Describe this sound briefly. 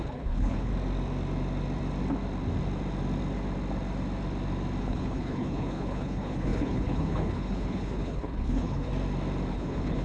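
Diesel recycling truck pulling up: its engine revs up and eases off.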